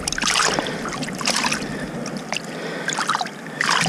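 River water splashing and sloshing around a landing net held over the side of a boat, in two stronger bursts about half a second in and near the end, with a few light knocks between.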